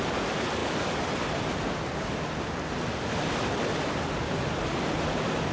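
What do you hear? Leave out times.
Sea surf on a beach.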